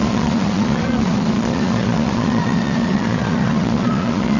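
Engines of several small winged sprint-style race cars running laps on a dirt oval: a steady, loud drone with faint whines rising and falling as the cars go around.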